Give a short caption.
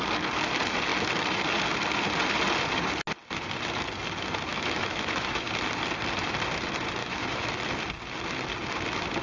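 Heavy storm rain pelting a moving car's windshield and roof, heard from inside the car as a steady dense noise.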